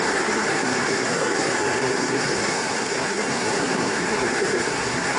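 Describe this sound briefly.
WEISS WBL290F bench lathe running with its spindle at about 440 rpm, turning a metal workpiece: a steady drone of motor and gearing with several steady whining tones.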